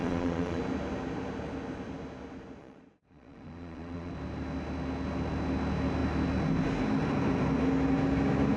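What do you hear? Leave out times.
Mercedes-Benz O500-U city bus's OM 926 LA inline-six diesel engine running steadily under way.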